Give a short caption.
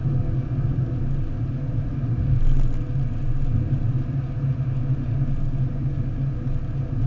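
Steady low rumble of a car's engine and tyres at motorway speed, heard from inside the cabin.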